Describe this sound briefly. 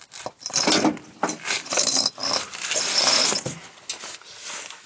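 Front drive shaft (CV axle) being worked out from under a VW/Audi and handled.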